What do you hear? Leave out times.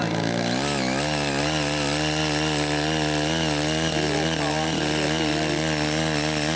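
CHING YEE CY80 mini cultivator's small engine running under load as its rotary tines churn through soil, the engine note wavering up and down as it works.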